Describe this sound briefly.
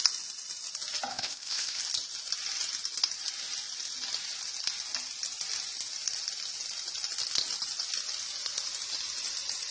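Desi ghee sizzling on a hot flat griddle (tawa) under a pearl-millet roti: a steady frying hiss with small crackles.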